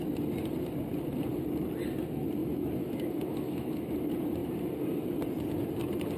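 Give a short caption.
Ride-on miniature railroad train running along its track: a steady rumble from the train and its cars' wheels on the rails, with scattered light clicks.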